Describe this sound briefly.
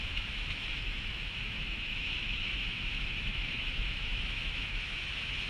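Steady rush of wind over a roof-mounted camera's microphone on a moving car, over a constant low rumble of tyres on the snow-packed road.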